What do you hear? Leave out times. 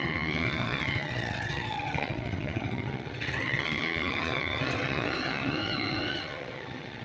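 Motorcycle engines running at low speed over a rough dirt track, the revs rising and falling.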